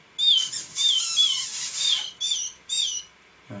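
A young canary chick calling repeatedly: about eight short, high chirps that slide down in pitch, with a harsher hissing stretch in the first half.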